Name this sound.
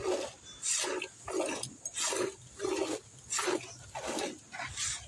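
milking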